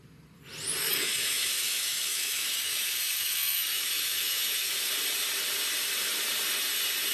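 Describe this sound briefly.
EXAIR vortex tube running on compressed air at about 100 psi: a loud, steady rushing hiss with a very high whistle.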